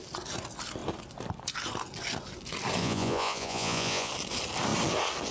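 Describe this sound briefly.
Freezer frost being bitten and chewed: crisp, dense crunching with many sharp crackles.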